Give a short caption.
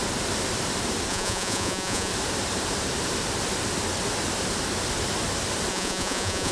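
Steady rush of falling water from a waterfall, an even hiss with no pauses.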